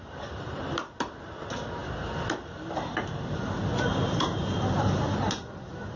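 A heavy knife chopping fish on a wooden chopping block: sharp single knocks at uneven intervals, about one a second, with voices in the background.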